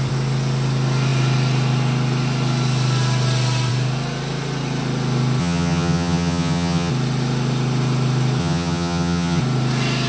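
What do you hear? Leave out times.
Toro TimeCutter zero-turn riding mower's engine running steadily as the mower is driven up loading ramps into a pickup bed.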